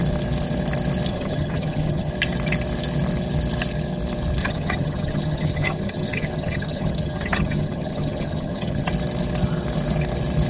Sound effects > Natural elements and explosions
WATRMisc-Samsung Galaxy Smartphone, CU Water Dispenser, Reptile, Automatic Nicholas Judy TDC
An automatic reptile water dispenser.
Phone-recording, automatic, dispenser